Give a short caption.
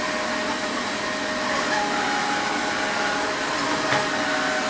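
Aiibot V9S robot vacuum cleaner running steadily on a hard floor.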